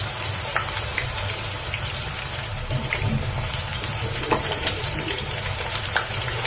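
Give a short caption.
Batter-coated mushrooms deep-frying in hot oil in a kadhai: a steady sizzle with scattered small pops.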